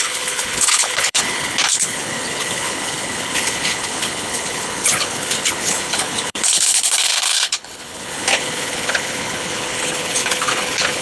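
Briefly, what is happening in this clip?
Workshop handling sounds on a wooden bench: pine pieces, screws and small metal connector plates clicking and knocking in quick clusters.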